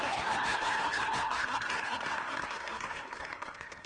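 Studio audience laughing, with some clapping mixed in, dying away gradually.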